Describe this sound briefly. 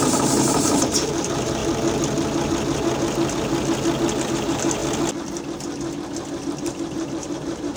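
A machine motor running steadily with a fast, even rhythm.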